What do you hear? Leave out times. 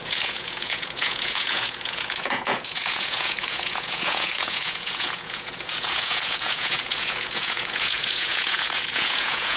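Plastic bubble wrap crinkling and rustling as it is handled and pulled off a rolled canvas, with scattered sharp clicks.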